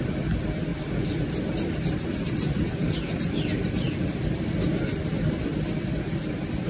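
Fingernails scratching a cat's fur: a faint, quick run of scratchy strokes that starts about half a second in and stops near the end.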